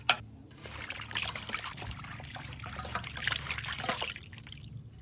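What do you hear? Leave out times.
Raw chicken feet being washed by hand in a metal basin of water: splashing, sloshing and dripping as handfuls are lifted out.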